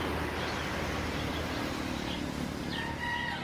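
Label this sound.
bird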